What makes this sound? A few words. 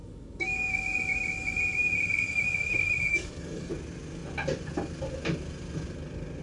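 signal tone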